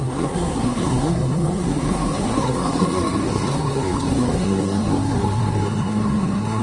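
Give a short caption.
A Brixton Cromwell 125's single-cylinder four-stroke engine running as the motorcycle rides along, with wind rushing past.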